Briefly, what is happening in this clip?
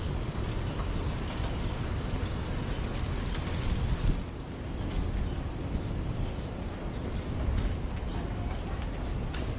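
Wind rumbling over the microphone of a camera on a moving bicycle, with tyre and road noise underneath.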